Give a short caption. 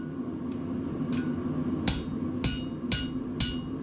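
Hand hammer striking a steel drift driven through a red-hot bottle-opener blank on the anvil to enlarge the punched hole.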